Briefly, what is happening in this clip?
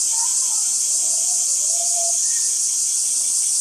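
Steady, high-pitched insect drone, with short scattered chirping glides underneath.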